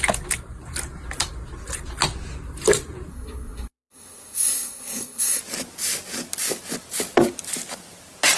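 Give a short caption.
Hands squishing and poking clear slime in a glass dish, giving many sticky pops and clicks over a low hum. After a sudden cut there are a few sparse clicks.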